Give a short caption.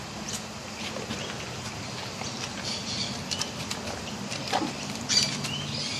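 Lory parrot calling.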